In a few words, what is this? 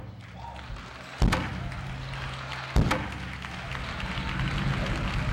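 gavel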